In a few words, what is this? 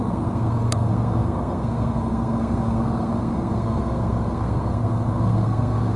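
cat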